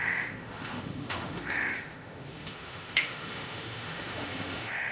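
A puri dropped into hot oil in an iron kadai starts sizzling about a second in, with two sharp clicks of utensils around the three-second mark. A crow caws three times over it.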